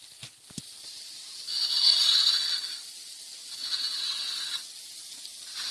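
Hot cooking oil sizzling, swelling into a louder hiss about one and a half seconds in and again about three and a half seconds in, with a couple of small clicks near the start.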